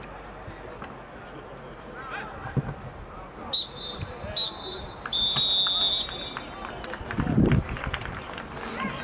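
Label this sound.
team chant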